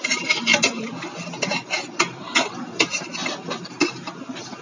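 Metal slotted spoon clicking and scraping as cooked biryani rice is scooped out of an aluminium pot: a run of sharp ticks at irregular intervals, the loudest about two and a half seconds in.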